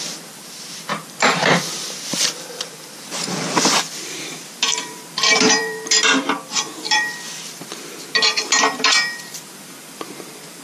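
A steel hand wrench knocking and clinking against the metal blade bolts and housing inside a wood chipper. It starts with a few dull knocks, then comes two clusters of sharp, ringing metal clinks in the second half.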